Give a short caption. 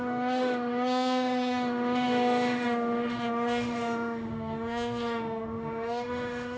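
Ski-Doo 600 RS race snowmobile's two-stroke engine held at a steady high pitch while the sled skips across open water.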